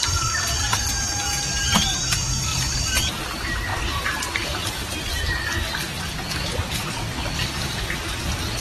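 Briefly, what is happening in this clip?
Handfuls of wet clay slapped and pressed onto a mud furnace wall, giving soft low thumps.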